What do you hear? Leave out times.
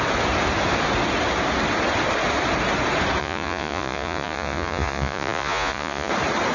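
Takakkaw Falls, a tall glacier-fed waterfall, rushing steadily in an even wash of noise. Low thumps of wind on the microphone come now and then.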